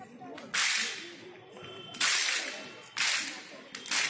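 A large group of schoolgirls clapping in unison: four sharp claps, roughly a second apart, each fading briefly. Voices start up near the end.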